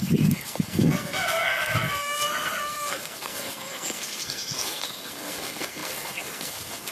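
A few soft thumps in the first second, then one drawn-out pitched animal call lasting about two seconds. Faint high bird chirps follow a few seconds later.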